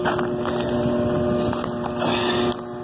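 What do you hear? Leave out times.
Kitchen exhaust fan motor humming steadily as it tries to start without turning, the sign of a locked-up, failed motor.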